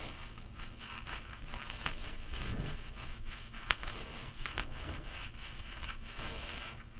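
Light, irregular clicks and small rustles from hands handling craft items and tools on a table.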